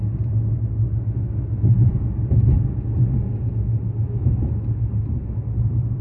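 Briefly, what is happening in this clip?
Car driving at road speed, heard from inside: a steady low rumble of tyres and engine, with a few faint knocks from bumps in the road surface.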